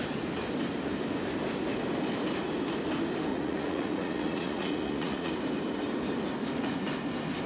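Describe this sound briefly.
Long freight train of covered wagons passing, a steady rumble of wheels on rails with clicking over the rail joints.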